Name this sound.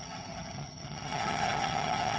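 firework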